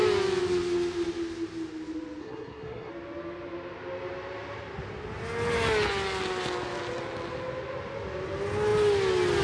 Brands Hatch GP Circuit, West Kingsdown, Longfield, UK - british superbikes 2004 ... supersports ...
british superbikes 2004 ... supersport 600s qualifying one ... one point stereo mic to minidisk ...
19 June